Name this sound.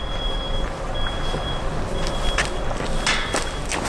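beeping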